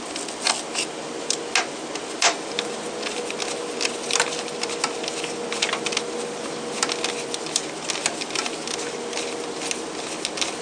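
Small screwdriver driving a screw through a bent sheet-metal clamp into a 3D printer heat bed: scattered faint metal clicks and scrapes, with two sharper clicks about one and a half and two seconds in. A faint steady hum runs underneath.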